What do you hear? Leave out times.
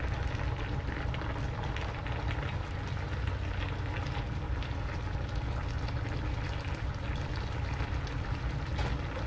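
Pan of grouper head and petchay simmering: a steady, crackling bubble and sizzle over a continuous low rumble.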